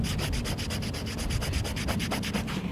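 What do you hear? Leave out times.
A bar of stropping compound rubbed in quick, short back-and-forth strokes on the rough inside face of a leather belt, loading it as a strop.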